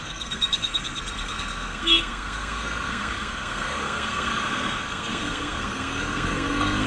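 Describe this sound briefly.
Motorcycle engine accelerating.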